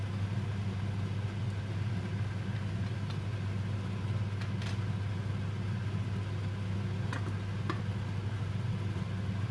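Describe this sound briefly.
A steady low hum runs over a pot of beetroot soup simmering on the stove, with a few light metal clinks of the ladle and pot lid.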